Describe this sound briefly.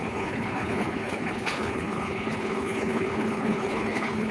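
Running sound inside a 205 series electric train's motor car: traction motors humming at a steady pitch over continuous wheel and rail noise, with a few sharp clicks.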